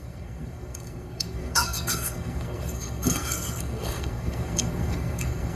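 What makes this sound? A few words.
spoon and bowl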